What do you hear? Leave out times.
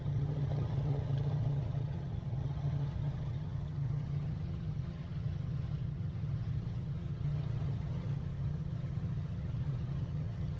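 Piston engine of a light single-engine propeller aircraft heard from inside the cockpit, running steadily at reduced power on the landing approach, its note shifting slightly a few times as the throttle is adjusted.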